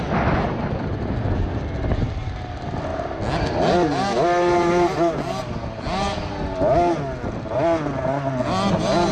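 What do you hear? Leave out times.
KTM 50 SX's 49 cc two-stroke single-cylinder engine revving hard and falling back over and over as the bike races over the track, heard from on board.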